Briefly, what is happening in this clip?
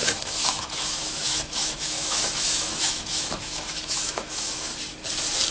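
Hands rubbing and sliding over a folded cardstock card, pressing it flat and turning it over, an uneven rustle with light taps. A few faint ticks come first.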